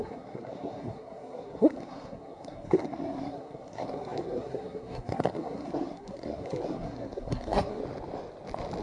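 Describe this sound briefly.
River water gurgling and lapping against an inflatable kayak's hull as it drifts.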